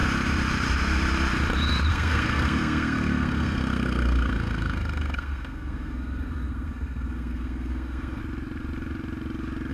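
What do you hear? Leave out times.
Kawasaki KLR650 single-cylinder four-stroke engine running under way, with wind noise on the helmet-mounted microphone.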